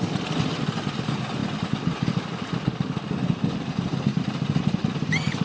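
Roller coaster car running along its track: a loud, uneven rumble. A few short, high, rising squeals come near the end.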